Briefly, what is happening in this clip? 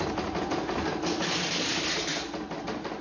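CNY computerized embroidery machine stitching a test design, its needle mechanism making a rapid, even ticking rhythm.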